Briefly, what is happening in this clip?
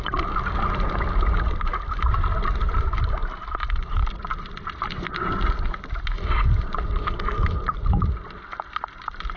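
Muffled rushing and rumbling of water heard underwater through a camera housing as a snorkeler swims.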